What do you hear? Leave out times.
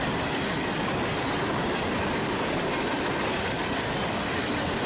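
Freight train coal hopper cars rolling past close by: a loud, steady rolling noise of steel wheels on rail, with the clickety-clack of wheels over the track.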